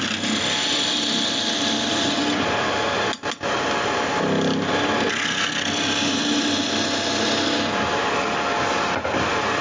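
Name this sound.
wood lathe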